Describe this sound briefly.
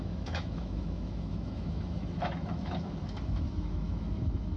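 JCB backhoe loader's diesel engine running steadily as the backhoe digs into the hillside, with a few sharp knocks from the bucket and arm at irregular moments.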